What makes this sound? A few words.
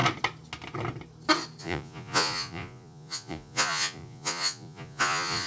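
kitchen utensils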